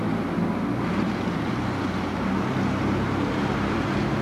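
Steady low hum with an even hiss of background noise, unchanging throughout and with no distinct events.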